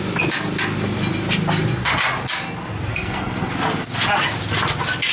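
Steel grille gate rattling and clanking as it is shoved open and pulled shut, with a scatter of sharp metallic knocks and scuffling feet.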